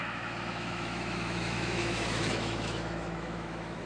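A motor vehicle going past on the road: steady engine hum under tyre and wind noise, loudest about two seconds in.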